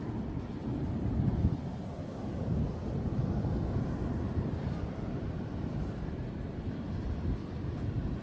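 Wind buffeting the microphone in gusts, over the wash of surf breaking on the rocks, with a stronger gust about one and a half seconds in.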